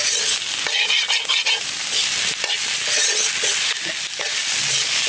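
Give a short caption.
Slotted steel spatula stirring and scraping potato masala in a black kadai, with the sizzle of frying under it and repeated sharp clinks of the spatula against the pan.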